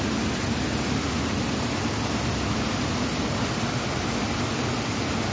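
Fountain water pouring over stone wall ledges and splashing into foaming basins: a steady, even rush of falling water.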